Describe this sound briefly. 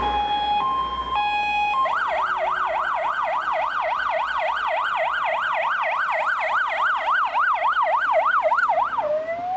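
Emergency vehicle sirens. First a two-tone hi-lo siren sounds over the noise of a passing vehicle.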